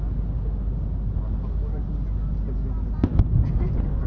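Aerial firework shells bursting: two sharp bangs in quick succession about three seconds in, over steady background noise.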